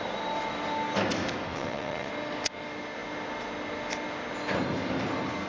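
Steady machine hum with a few clunks, a sharp click near the middle and another clunk toward the end.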